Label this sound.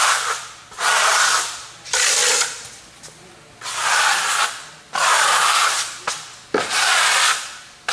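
trowel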